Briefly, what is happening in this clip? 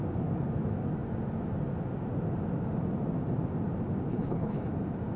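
Car driving at road speed, heard from inside the cabin: a steady low drone of road and engine noise.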